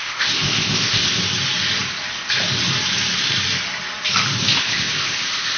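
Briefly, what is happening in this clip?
Tap water running steadily into a sink as a face is washed, the splashing dipping and shifting briefly a few times.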